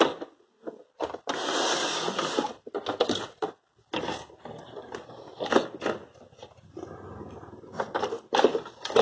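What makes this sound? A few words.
circuit board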